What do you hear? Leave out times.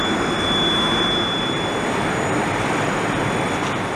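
Steady industrial din of a large assembly hangar: an even rushing noise with a thin high whine over it.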